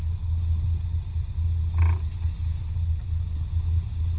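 Sportfishing boat's engine running with a steady low rumble. A single short call from a voice aboard comes about two seconds in.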